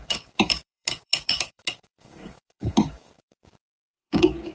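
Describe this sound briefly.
Stainless-steel wire whisk clicking against a glass bowl while stirring a wet yogurt and egg-yolk batter, in irregular sharp clicks.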